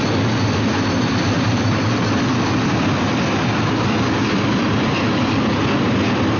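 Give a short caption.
A long freight train of open-top steel wagons passing close by.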